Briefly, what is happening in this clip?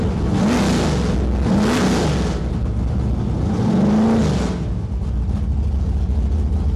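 Ford F150 drag truck's engine heard from inside the cab.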